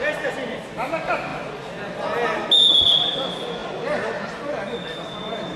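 Referee's whistle: one shrill blast held for about a second, halfway through, then a fainter, longer blast near the end, stopping the ground wrestling. Spectators' voices chatter throughout.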